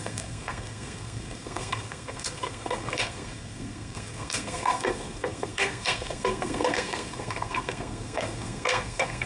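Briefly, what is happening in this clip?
Irregular clicks and taps of a plastic toy locomotive being handled with gloved hands, its shell and wheel trucks knocking and rattling.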